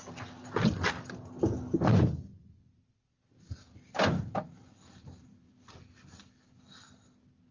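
Knocks and clatter in a Fiat Ducato van's cab, then a single loud sharp thump about four seconds in and a few faint clicks, over a faint steady hum.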